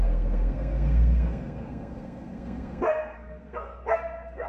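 A dog barking about five times in quick succession, starting about two and a half seconds in, after a low rumble.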